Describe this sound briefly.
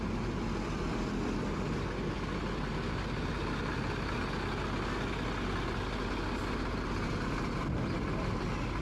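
Large bus diesel engine idling steadily.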